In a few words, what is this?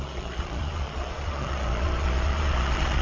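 truck engine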